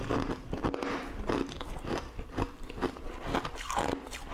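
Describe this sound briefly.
Close-up biting and chewing of a block of refrozen ice: a continuous run of sharp crunches and cracks as the ice breaks between the teeth.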